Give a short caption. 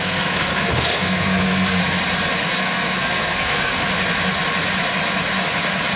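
Chevrolet Silverado 1500 running, heard from under the truck at the front control arm.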